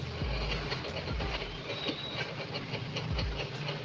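Mutton pieces and whole green chillies frying in hot oil in an aluminium kadhai: a steady sizzle with many small pops, while a wooden slotted spoon stirs and scrapes against the pan.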